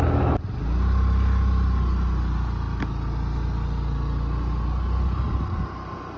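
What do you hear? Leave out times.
A motorcycle engine running steadily as it is ridden along a road, with wind and road noise.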